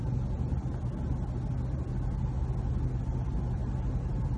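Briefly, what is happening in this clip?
A car running, heard from inside the cabin: a steady low hum.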